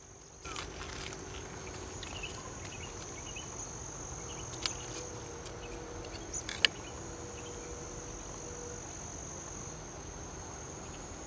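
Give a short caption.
Steady, high-pitched insect chirring, with a few small clicks and taps from a knife and hands working roasted partridge on a rock.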